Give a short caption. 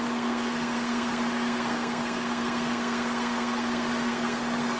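Milling machine's electric motor humming steadily with a strong low tone.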